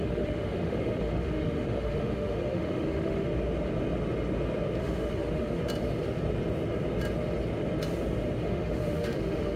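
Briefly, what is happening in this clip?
Chicken simmering and sizzling in gravy in a steel wok over a commercial gas burner, under a steady rushing noise.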